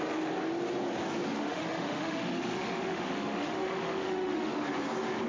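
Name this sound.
race truck engines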